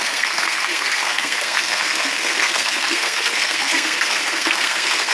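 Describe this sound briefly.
Steady rush and splash of water from a park fountain, welling up over a stone sphere into a shallow basin.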